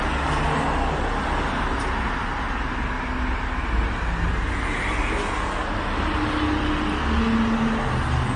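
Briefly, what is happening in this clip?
Road traffic: cars driving on an adjacent city road, a steady rush of tyre and engine noise.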